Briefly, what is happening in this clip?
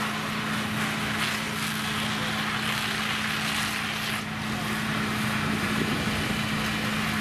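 Fire truck engine running steadily, a constant hum, over a broad even hiss.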